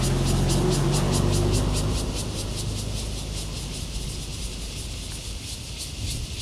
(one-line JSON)
{"title": "長虹橋, Fengbin Township - Cicadas sound", "date": "2014-10-09 11:26:00", "description": "Cicadas sound, Traffic Sound\nZoom H2n MS +XY", "latitude": "23.47", "longitude": "121.49", "altitude": "36", "timezone": "Asia/Taipei"}